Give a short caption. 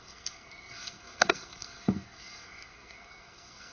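A few short clicks and knocks of a knife and fork against a wooden cutting board as a steak is cut and a slice lifted.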